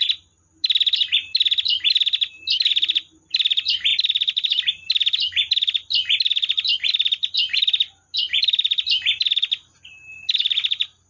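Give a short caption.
Female prinia (prenjak) giving its long rattling "tirr" trill over and over.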